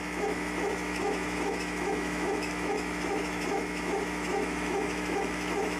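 CO2 laser engraver raster-engraving a wooden dowel on a rotary adapter: the laser head's stepper-driven carriage sweeps back and forth, giving a regular whirring pulse about two and a half times a second. A steady machine hum runs underneath.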